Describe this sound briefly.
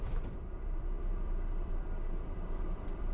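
Steady drone and low rumble of a London double-decker bus on the move, heard from inside the upper deck, with a few faint clicks and rattles.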